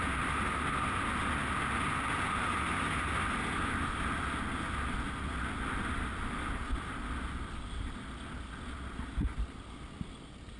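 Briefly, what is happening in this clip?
Wind buffeting a bike-mounted camera's microphone, with tyre rumble on asphalt, during a fast road-bike descent.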